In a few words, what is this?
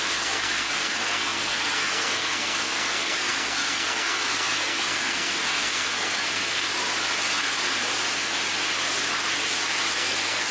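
running water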